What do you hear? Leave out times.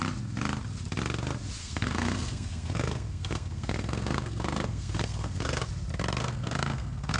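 ATV engine revving up and down under load as the quad works through a rocky, muddy stream bed, with frequent clattering and scraping of tyres and chassis over stones.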